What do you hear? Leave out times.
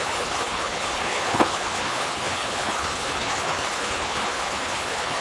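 Steady hiss of rain falling on a carport roof.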